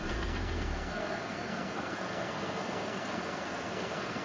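Water rushing steadily over a small shallow river cascade. Low wind buffeting on the microphone in the first second.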